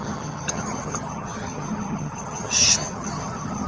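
Crickets chirping in an even, rapid pulse of about six chirps a second, with one louder, closer chirp a little under three seconds in. A low steady hum runs beneath.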